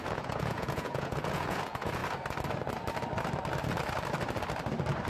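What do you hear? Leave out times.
Firecrackers packed inside a burning Ravan effigy going off in a dense, rapid, unbroken run of bangs and crackles.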